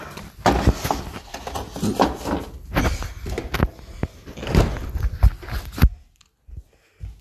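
Handling noise from a phone camera being carried and moved about: irregular rustles and knocks, ending with a sharp knock about five and a half seconds in, then near silence.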